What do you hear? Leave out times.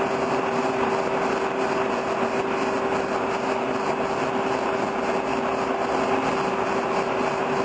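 Horizontal boring mill running under power, its drive giving a steady whine over a loud, even wash of machine noise, during a final turning cut on a shaft.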